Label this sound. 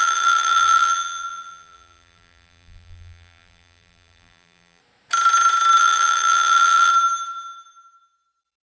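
telephone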